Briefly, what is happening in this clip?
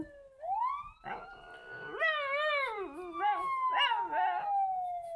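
Jack Russell–Chihuahua mix dog howling in three long, wavering bouts along with a siren played from a sound-board video, whose pitch slowly rises and falls.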